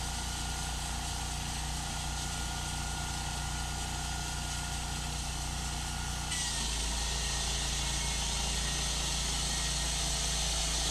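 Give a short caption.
Portable engine-driven band sawmill running, its blade cutting lengthwise through a large squared log with a steady hum and a high hiss.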